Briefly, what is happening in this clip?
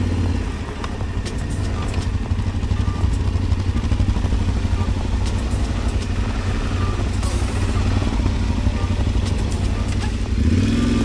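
Adventure motorcycle engine running while riding, its note shifting in pitch several times.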